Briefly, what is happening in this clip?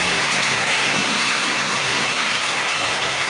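H0-scale model passenger coaches rolling along the track: a steady rushing hiss of wheels on the rails, with scattered light clicks.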